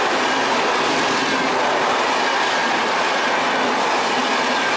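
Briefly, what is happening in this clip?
Passenger train coaches rolling past at speed with steady wheel clatter.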